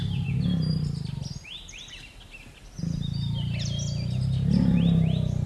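Tiger growling in two long, low, rumbling stretches, the second starting about two and a half seconds in, while small birds chirp.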